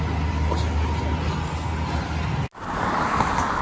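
Low, steady rumble of road traffic. It cuts off abruptly about two and a half seconds in and gives way to a different outdoor ambience with a steady hiss.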